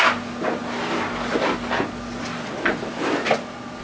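A sharp scrape or knock a fraction of a second in, the loudest sound, then a handful of fainter scrapes and taps over a faint steady hum.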